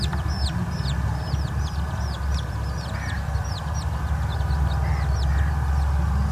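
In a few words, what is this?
chicken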